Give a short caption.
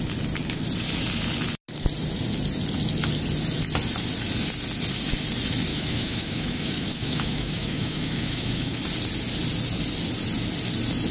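Chopped onions sizzling in hot oil in an aluminium frying pan, stirred with a wooden spatula, with a few knocks of the spatula against the pan in the later part.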